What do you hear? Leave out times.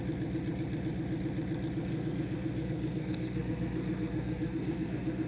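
1995 Pontiac Trans Am's 5.7-litre LT1 V8 idling steadily through a MagnaFlow exhaust, with an even, regular pulse.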